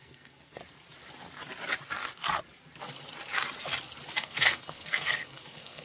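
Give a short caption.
Wet cement mortar being worked with a plastering float.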